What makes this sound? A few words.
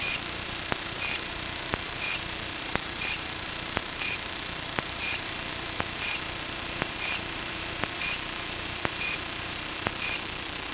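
camera rig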